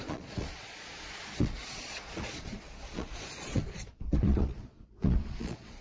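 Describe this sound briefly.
Cardboard box and polystyrene packing being handled while a monitor is pulled out.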